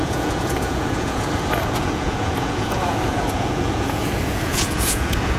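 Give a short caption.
Passenger train running, heard from inside the coach: a steady rumble of wheels on rails.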